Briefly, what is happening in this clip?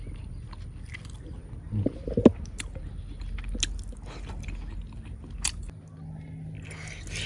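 Close-up mouth sounds of a person chewing and biting into sticky braised pork: wet smacking clicks throughout, with a few short hummed murmurs.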